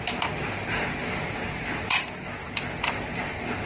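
Sharp clicks and knocks from a molded-case circuit breaker and contactor being handled, with one loud sharp click about two seconds in and a few fainter ones around it.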